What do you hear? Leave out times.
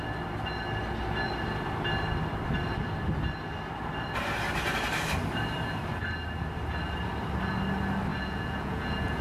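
Diesel switcher locomotive running at low throttle, a steady low engine drone.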